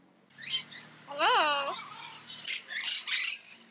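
Captive parrots squawking: a few harsh screeches, with one longer call about one and a half seconds in that rises and falls in pitch.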